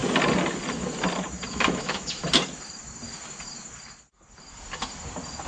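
Footsteps on grass and a push mower being wheeled across the lawn, with rustling and a few sharp clicks and rattles; the sound drops out briefly partway through. Crickets chirp steadily in the background.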